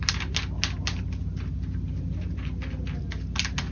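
Irregular light clicks and taps of a tint brush pressing hair colour through a clear plastic film over a mannequin's hair. The clicks bunch together shortly after the start and again near the end, over a faint steady low hum.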